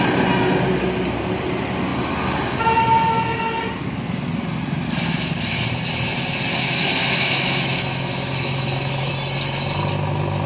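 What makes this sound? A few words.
road traffic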